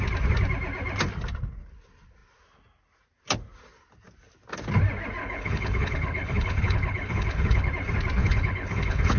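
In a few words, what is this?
diesel engine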